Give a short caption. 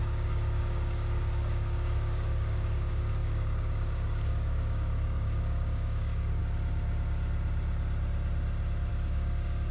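A trencher's engine running steadily at one constant speed, a low hum with a few faint clicks.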